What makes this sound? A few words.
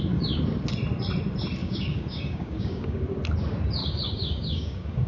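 bird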